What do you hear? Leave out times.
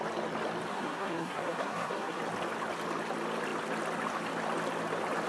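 Water rushing and splashing along the hull of a small boat under way, with a steady low motor hum underneath.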